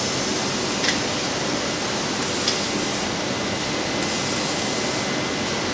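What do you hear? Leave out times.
Textile factory machinery running.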